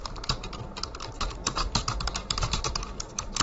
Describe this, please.
Sound effects > Objects / House appliances
CMPTKey-Blue Snowball Microphone, CU Typing Nicholas Judy TDC
Typing on a keyboard.
Blue-Snowball, Blue-brand, type, foley, keyboard